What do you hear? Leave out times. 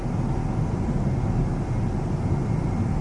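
Steady cabin noise of a Boeing 777-300ER airliner at cruise: an even low rush that never changes, with a few brief, faint snatches of voices.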